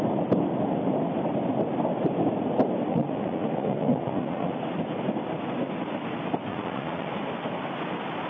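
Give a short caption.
Sound of an erupting volcano, recorded at a volcano other than Kīlauea: a steady noise.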